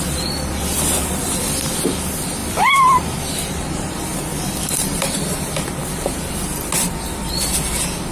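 A cat gives one short meow about two and a half seconds in, rising in pitch and then holding, while a kitten and a larger cat play-fight. A few faint taps follow.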